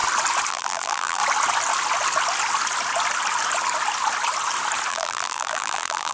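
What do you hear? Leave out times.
Running water spilling steadily over a low ledge into a small pool: a continuous trickling splash with no pauses.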